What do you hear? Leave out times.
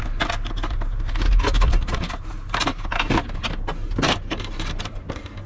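Irregular clicks and knocks of the table saw's metal blade carriage and bracket plates against its red plastic housing as the assembly is handled and fitted in.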